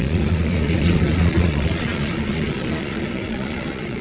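Freight train of covered sliding-wall wagons passing close by, a steady rumble of wheels on the rails, loudest about a second in and easing slightly after.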